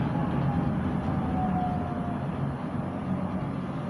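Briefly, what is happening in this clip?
Tram running between stops, heard from inside the car: a steady rumble of the wheels on the rails.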